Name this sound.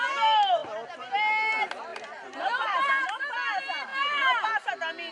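shouting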